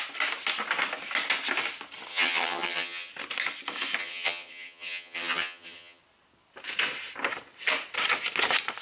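Paper rustling and crinkling as a folded paper receipt and its receipt holder are handled and opened, a run of quick, sharp crackles with a brief pause about five and a half seconds in.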